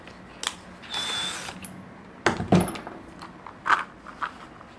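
Clicks and rattles of a plastic drill-bit case being picked up and handled, with several sharp clicks. About a second in there is a brief hissing whir with a thin high whine.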